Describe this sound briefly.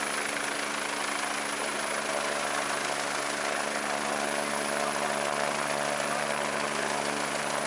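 Rescue helicopter hovering close by.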